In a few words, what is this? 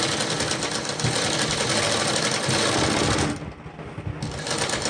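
sewing machine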